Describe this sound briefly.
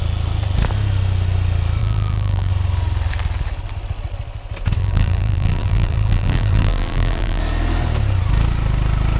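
Honda CB200X single-cylinder engine and exhaust on the move, the note rising and falling as the throttle is opened and eased.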